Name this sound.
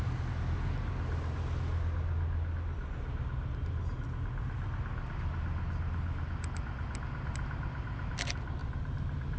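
ambience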